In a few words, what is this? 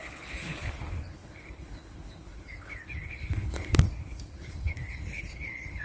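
bird peeps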